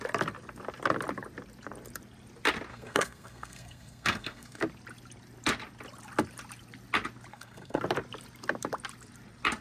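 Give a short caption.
Marbles clacking and rolling down a marble run with water trickling through it.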